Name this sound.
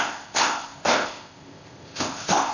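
paintbrush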